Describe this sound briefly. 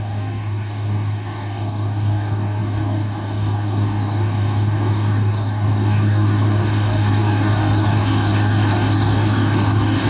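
Fendt 409 Farmer Vario tractor's diesel engine running steadily under load while mowing with a Pöttinger disc mower, growing steadily louder as the tractor approaches.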